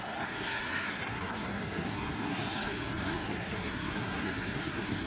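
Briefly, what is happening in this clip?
Harrier jump jet's Rolls-Royce Pegasus vectored-thrust turbofan running hard while the jet hovers with its nozzles pointed straight down. It is a loud, continuous jet roar and whine whose pitch shifts up and down now and then.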